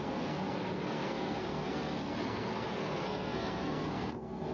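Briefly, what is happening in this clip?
A boat engine drones steadily, with wind on the microphone.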